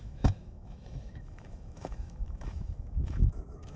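Footsteps on gravel, a person walking a few paces, with a sharp knock about half a second in.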